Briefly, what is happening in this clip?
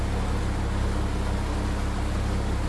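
Motorboat engine running steadily: a loud, even low drone.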